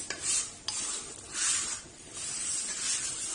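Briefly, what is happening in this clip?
Metal spoon stirring raw sliced pork belly with seasonings in a non-stick pot, mixing the marinade through the meat, with irregular clicks and knocks of the spoon against the pot.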